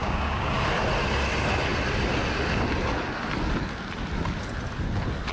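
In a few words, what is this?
wind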